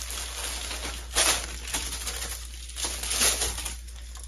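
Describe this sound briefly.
Crinkling and rustling of plastic packaging and clothing as a garment is taken out and unfolded by hand.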